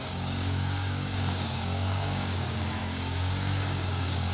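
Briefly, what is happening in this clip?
Small petrol brush cutter running at working speed, its line head cutting grass.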